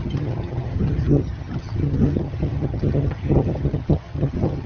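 Wind buffeting the microphone: a low rumble with irregular gusts.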